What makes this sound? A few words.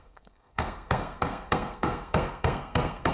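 mallet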